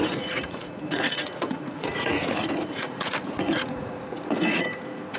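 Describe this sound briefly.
A flat steel fire hook scraping and raking hot coals and ash out across a cob oven's hearth, in irregular rough scrapes with clinks of coals. There are longer drawn-out scrapes about half way through.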